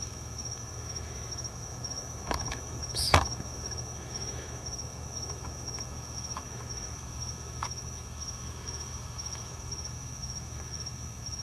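Night insects, crickets, chirping in a steady, continuous high-pitched trill. A couple of sharp clicks cut in about two and three seconds in, the second the loudest.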